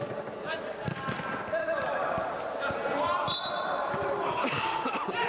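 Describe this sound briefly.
Indoor football match: players' voices shouting and calling, with repeated thuds of the ball being kicked on artificial turf inside an inflatable sports dome.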